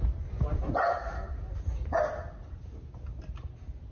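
A dog barking twice, two short barks a little over a second apart.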